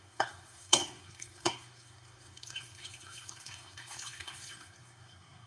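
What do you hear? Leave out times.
Kitchen cookware and utensil clatter.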